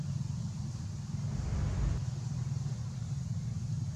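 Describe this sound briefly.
Steady low rumble.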